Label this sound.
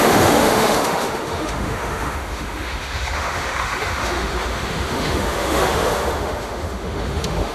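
ocean waves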